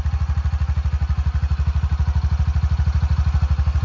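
Honda Pioneer 700's 675 cc single-cylinder, fuel-injected engine idling, heard close behind at the muffler: a steady low putter of about a dozen exhaust pulses a second.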